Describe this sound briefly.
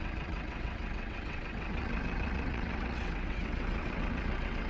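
Bus engine running steadily while driving, heard from inside the driver's cab.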